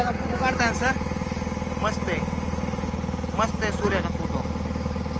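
A boat engine running steadily, a low even drone, with voices talking over it now and then.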